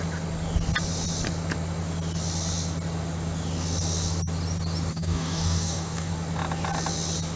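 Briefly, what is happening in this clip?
Insects calling.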